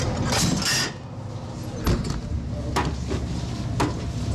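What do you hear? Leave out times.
A run of irregular knocks and clatter, as of items being handled and set down.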